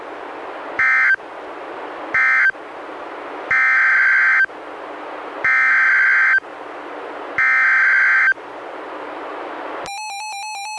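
Weather-radio data tones: three short buzzy SAME end-of-message bursts, then three longer SAME header bursts about a second each, with receiver hiss between them. About nine and a half seconds in, the Reecom R-1630 weather radio's own tornado-warning alarm starts, a steady fast-pulsing tone.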